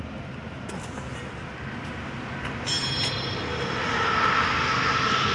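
Vehicle engine running steadily with a faint whine, the rumble and hiss growing louder over the last couple of seconds. A brief high-pitched chirp about three seconds in.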